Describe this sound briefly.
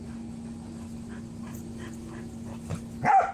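Dogs playing rough, with short sharp play barks.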